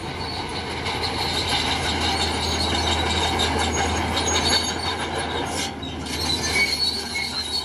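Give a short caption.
Crawler bulldozer working loose rock fill: its steel tracks squeal and clank steadily over a low diesel engine drone.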